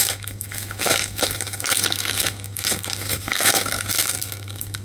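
A taped paper squishy stuffed with plastic-bag scraps being squeezed by hand: crinkling and crumpling in short, irregular bursts, loudest just after the start.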